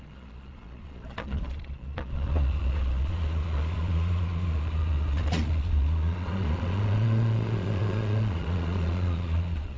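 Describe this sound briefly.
Suzuki DF140 four-stroke outboard running at low speed, pushing the boat slowly.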